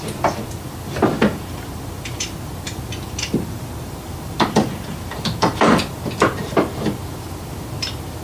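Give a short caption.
Scattered clicks and light knocks of metal tools and fittings handled on a workbench while a hex nipple is worked out of a wand trigger valve.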